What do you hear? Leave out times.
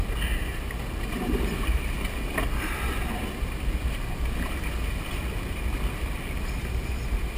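Water sloshing and lapping against a small boat's hull on open sea, with a steady low wind rumble on the microphone.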